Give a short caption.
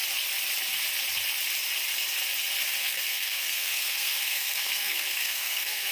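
Freshly added chopped tomatoes with green chillies and cumin sizzling in hot oil in a kadai, stirred with a ladle.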